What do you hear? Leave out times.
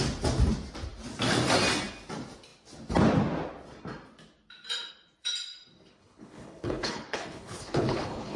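A large board covering a doorway being pulled out of the frame and moved.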